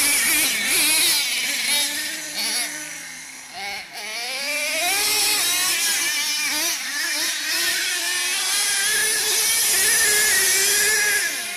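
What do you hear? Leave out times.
Nitro RC monster truck's small two-stroke glow engine revving up and down over and over, its pitch rising and falling with the throttle.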